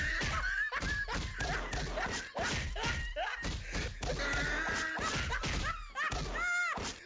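A rapid series of loud thumps, about three a second, with a person's voice crying out over them; a short wavering cry near the end.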